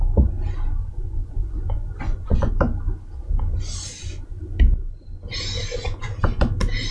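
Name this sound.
stylus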